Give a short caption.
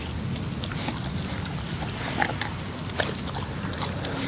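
Dog chewing and gnawing on a piece of meat: irregular sharp crunches and clicks of its teeth biting down.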